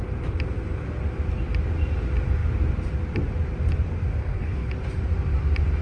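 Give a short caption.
Inside a moving city bus: steady engine and road rumble with a constant faint hum, and scattered light ticks and rattles.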